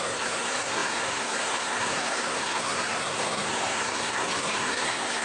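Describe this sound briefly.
Steady rushing of running water, even and unbroken, with a thin high hiss above it.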